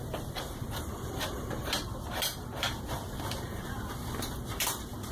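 A handful of sharp clicks and taps of small hard objects being handled, about four of them, the loudest a little before halfway and another near the end, over a low steady room background.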